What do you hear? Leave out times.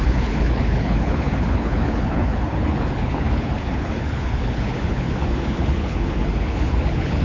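Steady city street noise, mostly road traffic, with a constant low rumble.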